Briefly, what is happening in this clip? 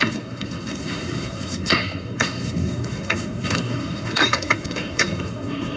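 Clicks and knocks of a Lisle spring-loaded oil filter wrench being worked onto a small spin-on oil filter in a cramped engine bay.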